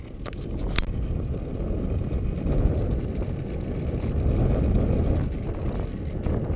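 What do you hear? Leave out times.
Wind buffeting an action camera's microphone on a moving road bicycle, over the hum of tyres rolling on coarse chip-seal.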